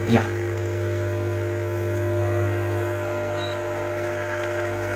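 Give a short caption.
Lelit Mara X espresso machine's vibration pump humming steadily while an espresso shot extracts through a bottomless portafilter, the flow being ramped up with a flow-control device on the group head.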